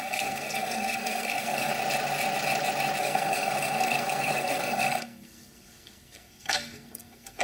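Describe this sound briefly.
7x16 mini lathe running under power with the half nut engaged, the spindle and leadscrew driving the carriage for a single-point thread-cutting pass.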